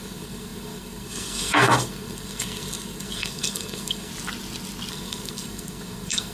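Hands kneading soft poğaça dough in a plastic bowl: faint squishing with a few small clicks, and one short, sharp knock about one and a half seconds in.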